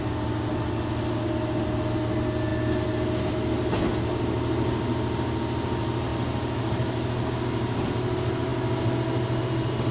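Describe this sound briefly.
JR Shikoku 1000 series diesel railcar on the move: a few clacks from the wheels over the rails.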